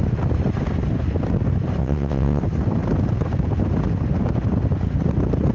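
Wind buffeting the microphone of a moving car, mixed with road noise: a steady, rumbling noise heavy in the low end.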